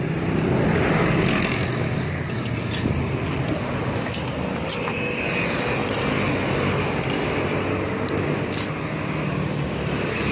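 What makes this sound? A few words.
wrench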